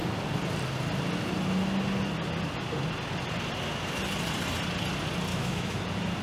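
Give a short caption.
Busy street traffic.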